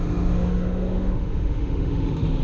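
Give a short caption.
Mazda Miata race car's four-cylinder engine heard from inside the cabin, running hard at race speed.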